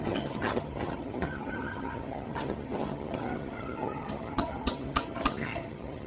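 A spoon stirring milk in a stainless steel bowl, scraping and clicking against the metal, with a cluster of sharper clicks about four and a half seconds in. A steady low hum runs underneath.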